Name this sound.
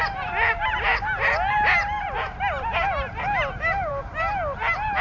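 jackal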